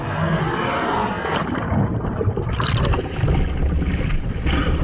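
Muffled water rushing heard through a submerged board-mounted camera after a windfoil fall. About three seconds in, the camera breaks the surface and water splashes and slaps against the board.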